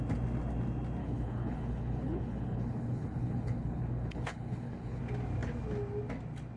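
Shinkansen bullet train heard from inside the passenger cabin as it slows into a station: a steady low rumble and hum, with a few sharp clicks, easing off gradually.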